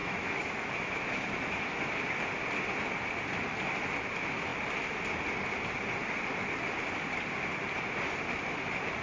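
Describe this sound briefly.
Steady rain falling into a puddle, a dense patter of drops splashing on the water's surface.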